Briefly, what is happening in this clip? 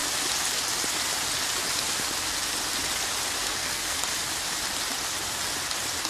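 Steady rain falling, an even hiss, with a few louder single drop hits in the later part.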